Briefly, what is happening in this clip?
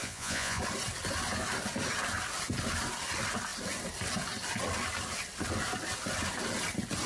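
A hand in a thin plastic glove mixing raw chicken wings with dry spices in a bowl: a run of irregular, uneven handling sounds of the wet meat being turned and pressed, with the glove rustling.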